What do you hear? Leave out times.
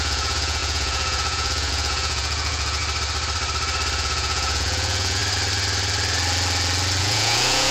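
Kawasaki ER-6f's 649 cc parallel-twin engine through its standard exhaust, started from cold.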